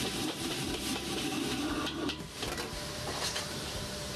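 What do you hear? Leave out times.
A wok burner runs steadily under a metal spatula knocking and scraping against the wok as flat rice noodles are stir-fried, with sizzling from the pan.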